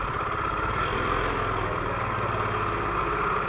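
A vehicle engine running steadily, with an even, fast pulse.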